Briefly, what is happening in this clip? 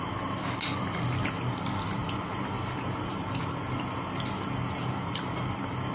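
Kitchen cooking sounds: a steady low hum with a handful of sharp clicks and knocks scattered through.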